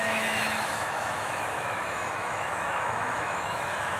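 Motor and propeller of a small radio-controlled flying-wing plane running in flight. It makes a steady whine whose pitch wavers up and down as the plane moves and throttles.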